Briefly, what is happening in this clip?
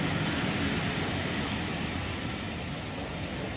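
Railway coaches of a charter train rolling past along a platform, wheels clicking over the rail joints.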